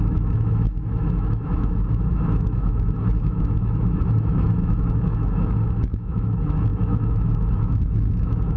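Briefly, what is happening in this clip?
Steady wind rumble on the microphone of a bike-mounted action camera moving at racing speed among a group of road cyclists, with road and tyre noise underneath.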